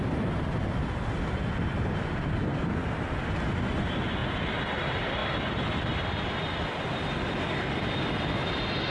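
Boeing 777 freighter's twin GE90 jet engines rumbling steadily as the airliner touches down and rolls out on the runway. About eight and a half seconds in, a whine starts rising in pitch and the noise grows slightly as the engines spool up.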